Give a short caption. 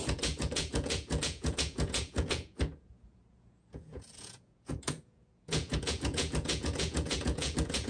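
A 1924 Royal 10 manual upright typewriter being typed on: runs of rapid key strikes.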